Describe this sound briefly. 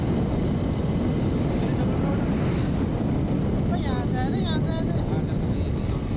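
Heavy wind rush on the microphone from a moving motorcycle, with the bike's engine running underneath.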